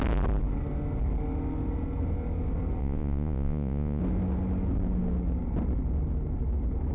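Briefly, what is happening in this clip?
Spec Miata race car's inline-four engine, heard from inside the car at racing speed and very loud.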